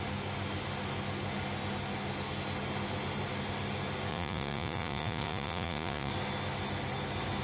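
Bosch Maxx 7 VarioPerfect front-loading washing machine running with water in the drum: a steady low hum with a constant whir over it.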